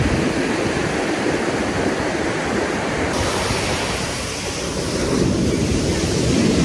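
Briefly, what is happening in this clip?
Ocean surf breaking on a sandy beach, a steady rushing wash of waves.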